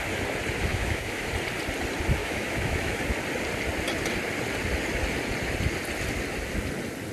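Steady rushing noise with irregular low rumbling underneath, easing off slightly near the end.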